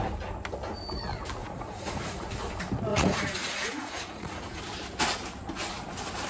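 A sharp knock about two and a half seconds in, the loudest sound, and a lighter knock about two seconds later, over low steady background noise.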